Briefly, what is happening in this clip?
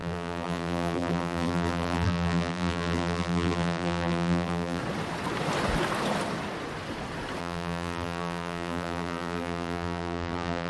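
Sea waves breaking and washing over rocks.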